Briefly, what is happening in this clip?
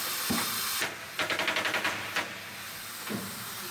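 fastFrame canvas-stretching machine at work.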